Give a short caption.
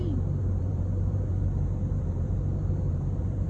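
Steady loud cabin noise of an airliner in flight: a low hum under an even rushing sound that does not change.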